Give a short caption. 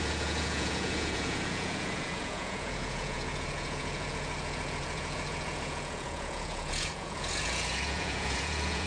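Fiat 691 truck's diesel engine idling steadily, heard close to its exhaust pipe.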